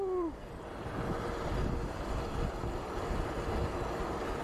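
Rushing wind on the camera microphone and BMX tyres rumbling on asphalt during a fast downhill ride. It opens with a short yell that falls in pitch.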